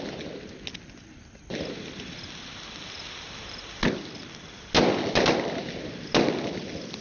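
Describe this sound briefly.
A chain of firecrackers going off.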